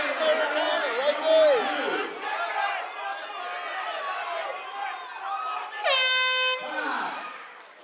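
Cageside crowd and corners shouting, then about six seconds in a single air horn blast, under a second long, as the round clock runs out, marking the end of the round.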